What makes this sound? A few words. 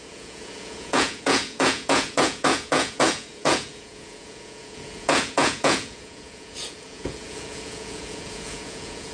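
hammer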